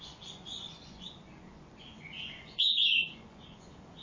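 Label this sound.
bulbul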